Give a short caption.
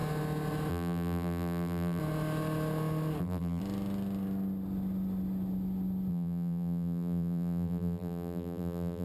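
Race car's engine, heard from inside the car, running at steady high revs.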